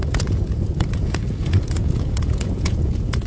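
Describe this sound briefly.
Wood fire crackling and popping in a fireplace.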